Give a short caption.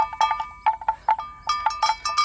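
Metal livestock bell clanking in irregular runs of quick strikes, with short lulls between the runs, as a bell worn by grazing animals does.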